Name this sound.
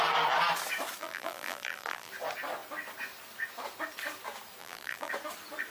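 bird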